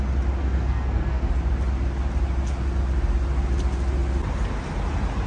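City street traffic noise, with a nearby vehicle engine's low steady hum and a fainter tone above it that stop together about four and a half seconds in.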